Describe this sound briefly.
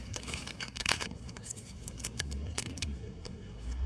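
A candy wrapper crinkling and crackling as it is peeled open by hand.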